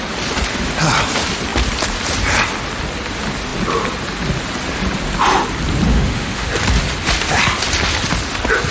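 Steady rain falling, with low rumbles of thunder about halfway through and again near the end.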